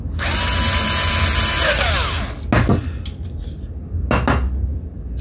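Black+Decker cordless screwdriver running steadily for about a second and a half on a screw in a hard drive's metal mounting bracket, its whine falling in pitch as the motor stops. Two sharp clicks follow, about a second and a half apart.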